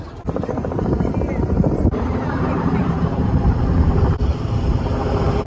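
Wind buffeting the microphone: a heavy, fluttering rumble that starts about half a second in and holds, with faint voices underneath.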